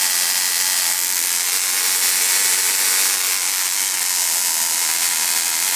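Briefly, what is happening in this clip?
Magnifier-style Tesla coil running, its sparks making a steady, loud rasping buzz.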